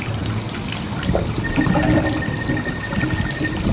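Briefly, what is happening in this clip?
Bathroom faucet running a steady stream into the sink basin, with a faint thin high tone that comes and goes.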